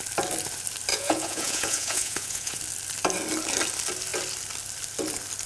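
Slices of boiled cod roe frying in butter and oil: a steady sizzle with small spits as the fine roe grains pop in the heat. A metal spatula scrapes and taps on the pan a few times as the slices are turned.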